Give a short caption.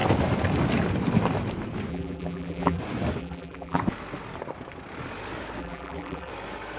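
Nissan Navara pickup driving over a loose-rock track: tyres crunching and grinding on the stones, with sharp knocks of stones struck, over the 2.3-litre turbodiesel running underneath.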